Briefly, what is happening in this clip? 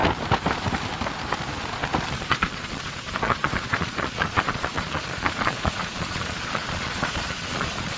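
Motorboat running at speed: wind buffeting the microphone and rushing water crackling over a low engine rumble.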